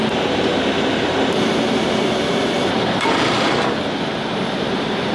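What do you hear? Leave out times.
Heavy tow truck running steadily as its underlift lowers the towed semi.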